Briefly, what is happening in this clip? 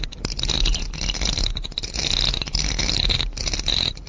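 Close-miked ASMR trigger sounds.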